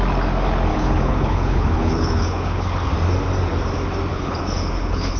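A steady low mechanical hum and noise, as of a motor or machine running, holding an even level throughout. Faint high chirps come through a couple of times over it.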